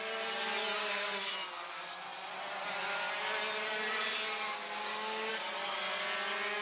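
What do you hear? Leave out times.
Two-stroke dual-engine racing go-karts running hard, several high-pitched engine notes overlapping and sliding up and down in pitch as the karts pass through the turns.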